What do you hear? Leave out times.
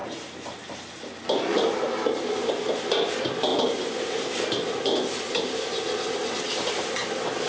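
Fried rice and egg sizzling in a wok while a metal ladle scrapes and knocks against the pan as it is stirred and pressed.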